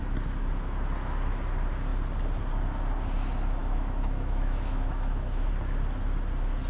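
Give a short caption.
2022 BMW M240i xDrive being driven, its B58 inline-six and the road giving a steady low rumble with a faint hum, slowly growing louder.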